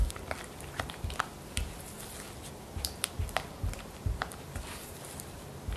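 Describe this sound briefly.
Red silicone spatula working soft cream cheese in a glass bowl, mixing powdered sugar into it for frosting: soft squishing and scraping, with many light clicks and taps of the spatula against the glass.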